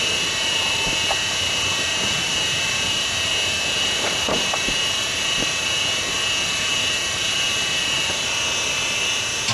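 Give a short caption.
Steady high whine and hiss throughout.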